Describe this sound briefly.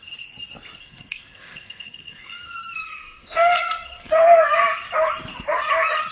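Beagles giving tongue on a hare's trail: a few single yelps.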